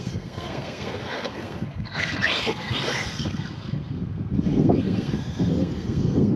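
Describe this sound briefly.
Electric RC monster truck driving over grass.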